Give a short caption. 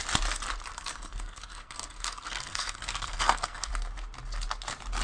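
Trading card pack wrappers crinkling and rustling in irregular bursts as packs are torn open and the cards pulled out by hand.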